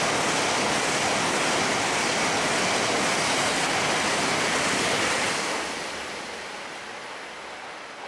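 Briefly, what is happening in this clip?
E7/W7-series Shinkansen train passing through the station at speed without stopping.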